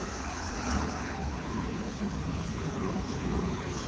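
A car engine running with a low, steady rumble.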